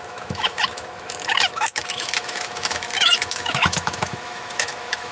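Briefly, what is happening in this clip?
Screwdriver backing out the screws of a Kenmore Elite dishwasher's door panel: a run of small metallic clicks, rattles and scrapes from the screws, the tool and the sheet-metal door. There are a few short squeaks.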